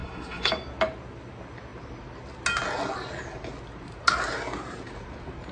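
A metal ladle clinks twice against a metal kadai, then stirs spice powder into simmering kulambu, scraping and sloshing through the liquid in two strokes of about a second each, the second starting with a knock on the pan.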